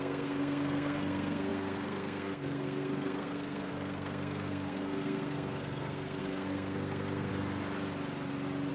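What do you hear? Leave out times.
Walk-behind petrol rotary lawn mower running steadily under load as it is pushed through grass.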